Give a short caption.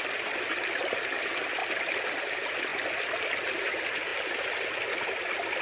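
A steady, even rushing noise like a flowing stream, with no breaks or changes in level.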